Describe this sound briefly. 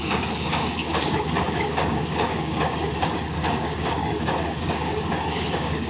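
Combine harvester running steadily at close range, its engine and threshing works going continuously as the reel header moves over the sunflower heads to pick them up.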